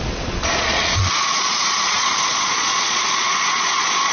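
Diode laser engraver (NEJE 3 Max with E40 module) running while it cuts through a wooden cylinder: a steady hiss that sets in about half a second in.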